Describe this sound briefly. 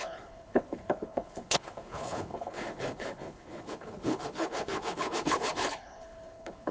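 Japanese handsaw cutting an angled cut through a square wooden beam by hand, in quick, even strokes.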